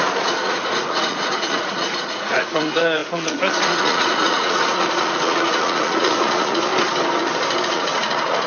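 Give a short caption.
Motorised cricket-bat pressing machine running steadily, its steel roller pressing a willow cleft under heavy pressure to compress the face of the bat blade.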